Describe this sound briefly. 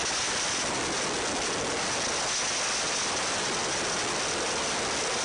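Storm wind buffeting a phone microphone, with rain, as a tornado nears.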